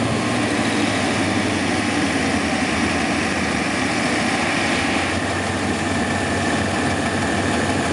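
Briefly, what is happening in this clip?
Diesel-electric locomotive No. 4014 idling steadily at rest.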